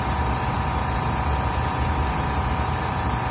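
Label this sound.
airbrush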